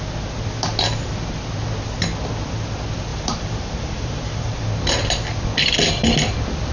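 Light metal clicks and clinks from a pizza-cutter wheel cutting fondant on a mat: a quick pair, then two single clicks, then a tight cluster of clinks near the end as the cutter is handled and put down.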